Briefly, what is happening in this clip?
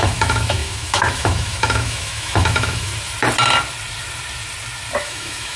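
Chopped onions frying in oil in a stainless steel pot, a steady sizzle.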